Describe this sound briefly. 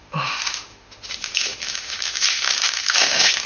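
A Magic.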